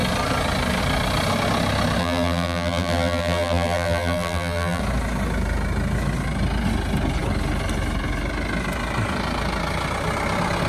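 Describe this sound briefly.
Mahindra Bolero 4x4 pickup's engine running at low revs as the truck crawls over rough ground, its pitch rising and falling a couple of times.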